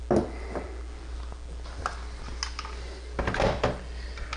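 Scattered plastic clicks and knocks as a Coleco Adam data drive is handled and fitted into the computer, with one louder knock about three and a half seconds in.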